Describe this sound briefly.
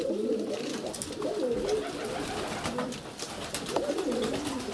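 Domestic pigeons cooing almost without pause, several low, wavering coos overlapping: the courtship cooing of a male turning in front of the hens. A few sharp clicks and taps are scattered through it.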